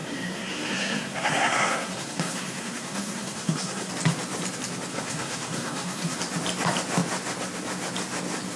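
A man's deep breath out through the mouth about half a second in, taken as part of a slow relaxation breathing exercise. It is followed by faint scratching and two small knocks from the handheld phone rubbing against the couch, over a low steady hum.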